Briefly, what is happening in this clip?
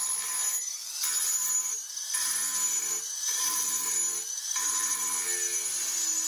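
Foredom flexible-shaft rotary tool running, its motor whining as the cutter grinds into the walnut of a rifle stock's wrist. Its pitch glides up and down as the foot pedal changes the speed.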